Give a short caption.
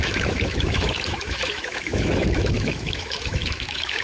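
Shallow river water running and trickling, with wind on the microphone giving an uneven low rumble.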